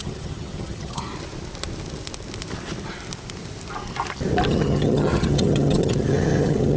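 Wood fire crackling with sharp pops under a metal wok. About halfway through, water is poured into the wok for nearly three seconds, and the pouring stops suddenly near the end.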